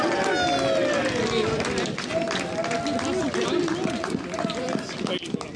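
Distant voices of footballers on the pitch shouting and calling out as they celebrate a goal, with scattered light knocks; the sound fades toward the end.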